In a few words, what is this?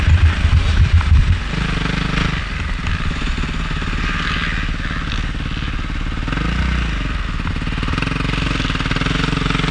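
dirt bike engine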